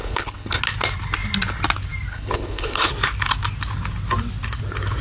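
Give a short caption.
Thin clear plastic lure packaging crinkling and clicking as fingers pry it open and work a small minnow lure out of it: many short irregular crackles.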